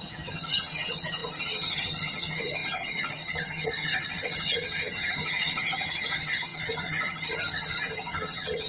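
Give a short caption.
Large sawmill band saw ripping a mahogany beam lengthwise: a steady high hiss of the blade cutting through the wood over the low hum of the machine.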